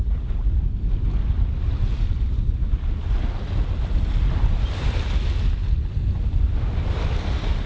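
Wind buffeting the microphone in a constant low rumble. Over it, the sea rushes past a sailboat's hull under way, the hiss swelling every couple of seconds as waves pass.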